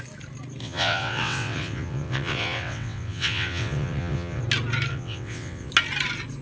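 Metal spatula scraping and clinking against an aluminium wok while stirring melted sugar as it bubbles and caramelizes, with several sharp clinks through the stirring. A steady low hum runs underneath.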